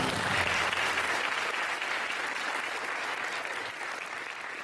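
Audience applauding at the end of a dance number, the clapping slowly dying away.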